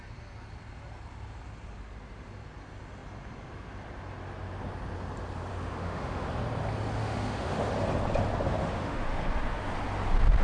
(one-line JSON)
{"title": "Seminary Av:Outlook Av, Oakland, CA, USA - Highway", "date": "2019-10-26 04:00:00", "description": "I sat alongside a bend where cars tend to zip by and recorded their sounds with a Zoom H4n recorder.", "latitude": "37.78", "longitude": "-122.18", "altitude": "44", "timezone": "America/Los_Angeles"}